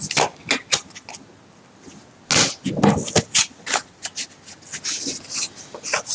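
Baseball cards handled and flicked through by hand: quick papery snaps and clicks, a louder knock about two and a half seconds in, then a run of rapid flicks as a stack of cards is sorted.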